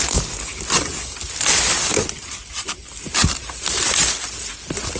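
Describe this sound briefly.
Dry bamboo leaf litter crackling and rustling, with irregular sharp knocks and scrapes as a long-handled metal-bladed digging tool is worked in around the base of a bamboo clump to get at a bamboo shoot.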